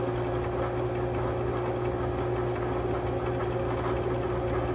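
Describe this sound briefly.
Drill press motor running steadily, with an end mill cutting a hole in a phenolic carburetor spacer.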